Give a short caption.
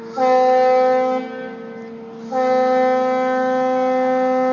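Ships' horns sounding across the harbour.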